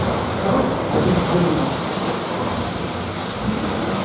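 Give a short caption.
Steam-powered beam engine and mill machinery running, a steady rushing noise.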